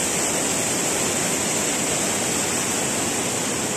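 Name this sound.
stream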